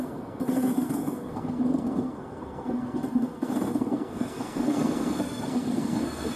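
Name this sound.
diesel locomotive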